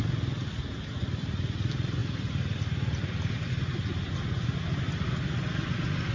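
A motor vehicle engine running steadily, a low rumble.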